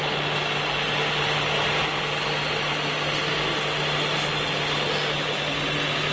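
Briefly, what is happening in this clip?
Radio-controlled model truck driving with a steady, unchanging engine-like drone and a constant low hum, over faint background chatter.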